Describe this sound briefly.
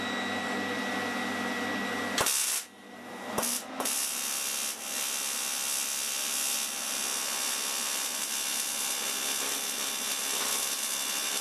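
TIG arc brazing a bronze motorcycle fuel-tank mount.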